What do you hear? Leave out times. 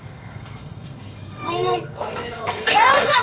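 Young children's voices chattering and calling out.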